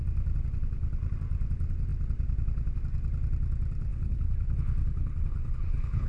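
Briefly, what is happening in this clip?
ATV engines running on a trail stop, a low steady rumble throughout.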